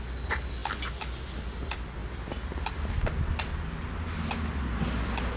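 Scattered sharp clicks at irregular intervals, one or two a second, over a steady low rumble.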